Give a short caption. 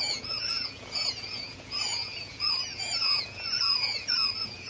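A brooder full of quail chicks peeping.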